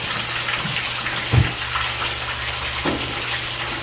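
Yellowtail snapper frying in oil in a pan, a steady sizzling hiss. A single soft thump sounds about one and a half seconds in.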